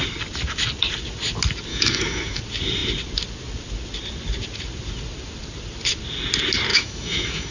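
Needle-nose pliers bending the small metal tabs of a toggle switch's housing back inward: faint metallic clicks and short scrapes of the pliers' jaws on the switch's metal frame, coming in irregular clusters.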